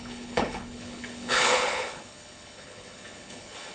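A person's short, sharp breath about one and a half seconds in, after a faint click; otherwise quiet.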